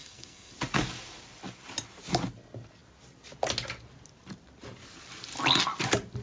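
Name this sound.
slime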